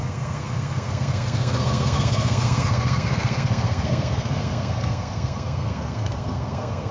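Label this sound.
motorcycle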